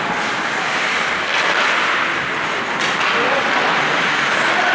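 Ice hockey play on a rink: skates scraping and carving on the ice as a steady hiss, with a few sharp knocks from sticks, puck and boards.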